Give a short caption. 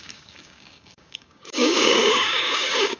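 Someone eating braised chicken heads with chopsticks: faint chewing and small clicks.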